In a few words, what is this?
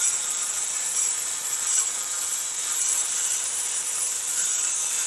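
table saw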